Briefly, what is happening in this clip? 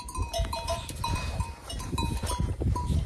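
Flock of sheep and goats with bells on their necks, the bells clinking over and over.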